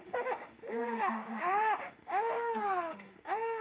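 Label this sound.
baby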